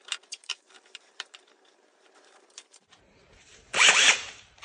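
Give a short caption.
Cordless drill boring an angled leg mortise into a wooden stool seat, run in a series of short bursts with pauses between them, some bursts with a high whine. Before the drilling starts there are only light clicks and taps of tools being handled.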